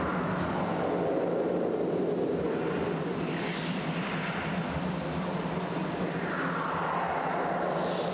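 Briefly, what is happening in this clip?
Ride soundtrack effects in a dark ride's glowing-grid tunnel scene.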